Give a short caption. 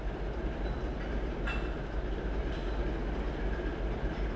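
British Rail Class 09 diesel shunter's English Electric six-cylinder engine running with a steady, deep rumble.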